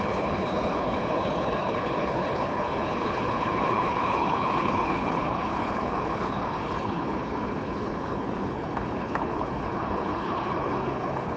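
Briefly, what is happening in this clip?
Twin-engine Boeing 787's jet engines running at taxi power as the airliner taxis, a steady rushing jet noise with a faint high whine.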